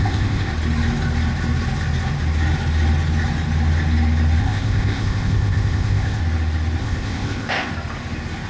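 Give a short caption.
1968 Pontiac Parisienne's 396 cubic-inch V8 idling steadily with a deep low rumble.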